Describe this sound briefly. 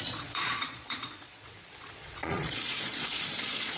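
Chopped garlic frying in hot oil and butter in a nonstick kadai, sizzling steadily, with a wooden spatula stirring and scraping the pan.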